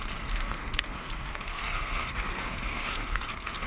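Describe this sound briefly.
Mountain bike rolling over a packed-dirt trail: tyre noise on the dirt with frequent small clicks and rattles from bumps, and wind rushing over the microphone.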